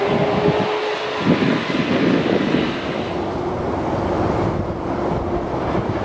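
Airbus A330-300 turbofan engines running as the airliner moves along the ground: a steady whine over a rushing noise. Wind buffets the microphone from about a second in.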